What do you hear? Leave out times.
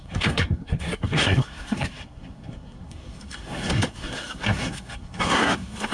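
A steel ceiling bracket is held against drywall and its outline traced in pencil: several brief scratching strokes, with a few small clicks and knocks as the bracket shifts against the ceiling.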